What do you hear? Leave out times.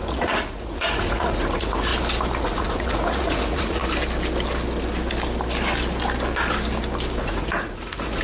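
A wooden spoon scraping and knocking against a metal tray and a stainless steel pot as shredded chicken is scraped in and stirred into simmering sauce, in irregular clacks and scrapes.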